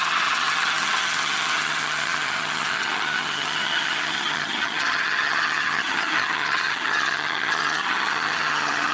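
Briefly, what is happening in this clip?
Zetor 7211 tractor's four-cylinder diesel engine running steadily under load while driving a drum mower, over a continuous hiss from the mower and cut grass. The engine note shifts slightly in pitch a few times.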